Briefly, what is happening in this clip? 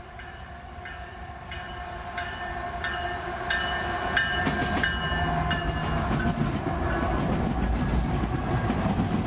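Freight locomotive horn sounding as the train approaches.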